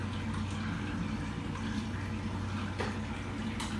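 Steady low hum and trickling water of a running reef aquarium's pumps and filtration, with a couple of faint drip-like ticks near the end.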